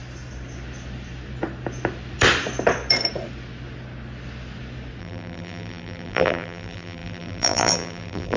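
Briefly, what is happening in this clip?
Kitchenware being handled: glass, dishes and metal utensils clink and knock now and then.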